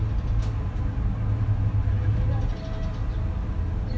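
Steady low rumble of outdoor urban ambience, such as distant road traffic, with a brief click about half a second in.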